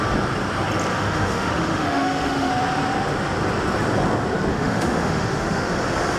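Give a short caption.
Indoor go-kart driving at race pace, heard from a camera mounted on the kart: a steady running noise of motor and tyres on the track surface, with no break or sharp event.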